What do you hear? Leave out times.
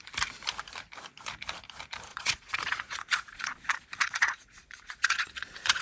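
Wet wipes rubbed over a die-cast toy car: a continuous run of soft scratching and rustling with many small clicks.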